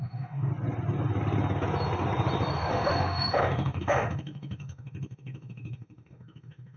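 A motorcycle engine running close by and fading away about four and a half seconds in. Near the middle come two sharp metallic clicks from a hand tool working on the Karisma's cam chain tensioner.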